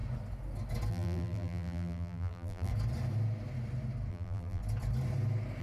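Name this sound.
car engine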